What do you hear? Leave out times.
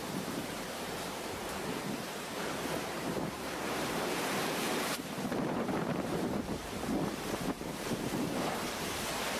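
Typhoon winds and driving rain battering roofs and trees, a continuous loud rush that swells and eases in gusts, with the wind buffeting the microphone.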